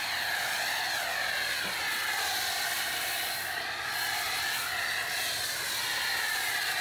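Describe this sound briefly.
Pressure washer running, spraying water and foam through a foam cannon: a steady hissing spray over a machine whine whose pitch slowly wavers up and down.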